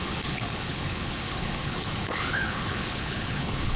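A cleaver chopping stingray meat on a wooden chopping block, heard as a few separate sharp strikes, the loudest about two seconds in.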